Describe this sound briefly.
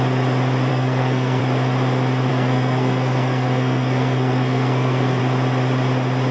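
Steady cruise drone of a Cessna Conquest twin turboprop heard inside the cabin: a strong low propeller hum with a few steady higher tones over engine and air noise.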